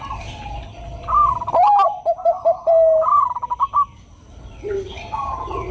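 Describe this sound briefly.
Bangkok-line zebra doves (perkutut) cooing in repeated rolling phrases, with more than one bird overlapping at times.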